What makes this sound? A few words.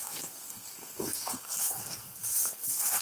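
wheat rustling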